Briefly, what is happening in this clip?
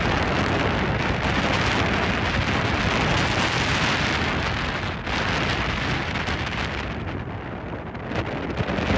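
Wind buffeting the microphone of a camera on a moving speedboat.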